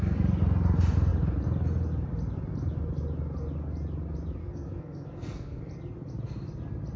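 A bird chirping over and over, a few short falling chirps a second, over a low steady rumble that fades off through the first half.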